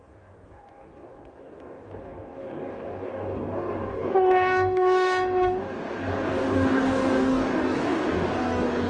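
Passenger train approaching, growing steadily louder; about halfway through the locomotive sounds one steady horn blast of about a second and a half. Then the engine and the wheels on the rails run loud as the train passes close by.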